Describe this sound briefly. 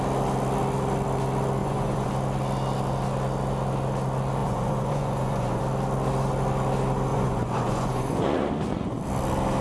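Single-engine light plane's piston engine and propeller droning steadily, with wind rushing through the open jump door.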